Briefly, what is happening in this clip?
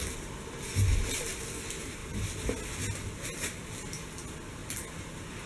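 Soft rustling and scratching of a long lace-front wig being pulled onto and adjusted on a styrofoam mannequin head by hand.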